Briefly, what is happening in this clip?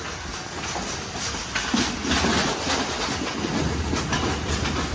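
Yal Devi Express passenger train running on the track: steady low rumble of the running gear with frequent sharp clacks of the wheels over the rail joints.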